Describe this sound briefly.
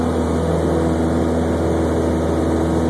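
Light aircraft's engine and propeller running steadily in flight, heard from inside the cabin.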